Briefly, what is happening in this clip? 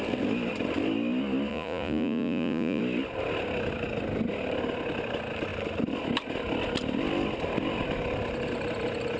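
Dirt bike engine running hard on a trail ride, its revs rising and falling with the throttle, over heavy rattle and rushing noise.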